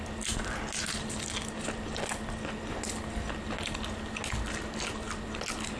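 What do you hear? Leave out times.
Close-miked biting and chewing of crisp golgappe (hollow fried puri shells): many sharp, irregular crunches with wet chewing between them, over a faint steady hum.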